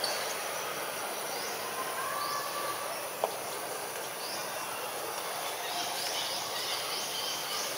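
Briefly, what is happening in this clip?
Tropical forest ambience: a steady high insect drone under a bed of natural noise, with scattered short rising bird chirps and a few sharp clicks.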